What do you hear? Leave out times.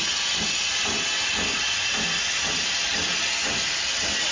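Small industrial saddle-tank steam locomotive moving off slowly with a coach: a steady loud hiss of steam from the cylinders.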